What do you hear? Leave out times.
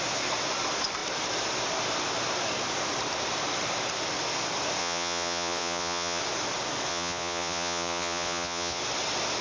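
Steady rushing noise of a large fan used as a wind machine to blow fake snow.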